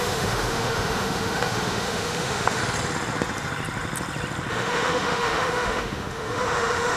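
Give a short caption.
Mini bike's small engine at full throttle on a top-speed run.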